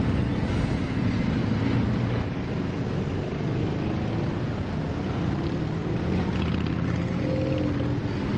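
Motorcycle engine running steadily under way, a dense low rumble with no breaks.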